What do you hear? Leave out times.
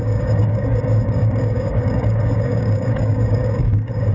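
Steady, loud rumble of a bicycle rolling along a paved street, picked up through a GoPro Hero 2 clamped to the handlebars: road and tyre vibration carried into the camera.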